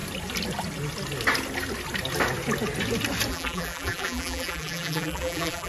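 Shallow spring water trickling steadily over stones, with faint voices in the background.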